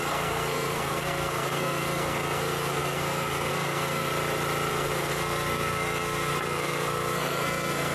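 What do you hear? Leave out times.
Small gas engine of a hydraulic log splitter running steadily.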